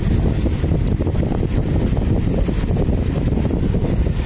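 Steady low rumble of air buffeting the microphone, like wind noise. It eases off right at the end.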